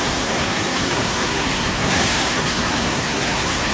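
Steady, even rushing of fast-flowing brown floodwater.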